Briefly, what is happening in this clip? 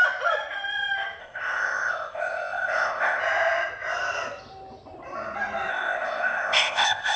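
Several roosters crowing one after another.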